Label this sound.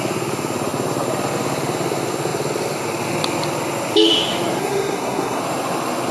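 engine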